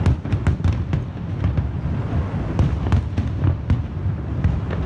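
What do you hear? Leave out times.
Fireworks show: a steady low rumble of bursting shells.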